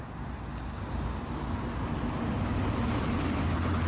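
A car approaching and driving close by, its engine hum and tyre noise growing steadily louder.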